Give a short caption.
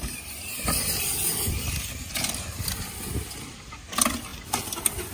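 Mountain bikes riding past over grass: rattling and knocking from the bikes, with sharp clicks and knocks.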